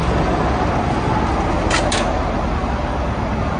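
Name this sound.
fuel pump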